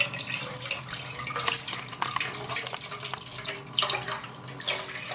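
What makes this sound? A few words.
pouring milk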